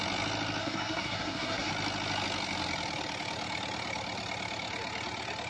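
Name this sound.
tractor engine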